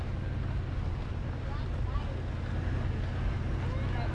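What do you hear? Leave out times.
A 4x4's engine running at low speed as it crawls over a rough dirt trail, its note shifting a few times with the throttle, over steady noise from the tyres and ground.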